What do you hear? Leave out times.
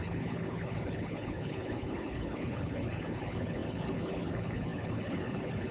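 Cabin noise of an Avro RJ100 taxiing with its four turbofan engines at low power: a steady drone with a low hum running through it.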